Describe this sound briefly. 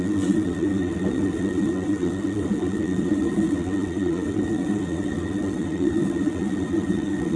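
Electric mixer running steadily as it works a large batch of shortbread dough, a constant low churning with a thin steady hum of the motor above it.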